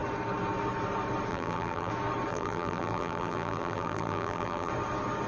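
Metal lathe running steadily with a faint steady whine while a four-facet split-point drill cuts into the spinning workpiece, two chips curling out of the hole: the sign that the drill is cutting well.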